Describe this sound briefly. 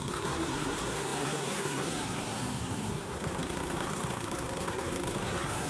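Kubota tractor's diesel engine running under load as it pulls a rotary tiller through wet paddy mud.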